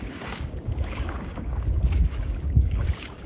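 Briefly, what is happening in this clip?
Water splashing and lapping around an open canoe on a calm sea.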